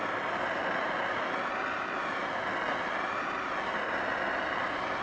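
Bernzomatic propane torch on a 1-pound propane bottle burning with a steady hiss of the flame as it is passed over a pine board to scorch and darken the wood.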